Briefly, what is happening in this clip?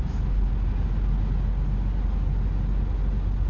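Steady low engine and road rumble of a moving vehicle heard from inside its cab.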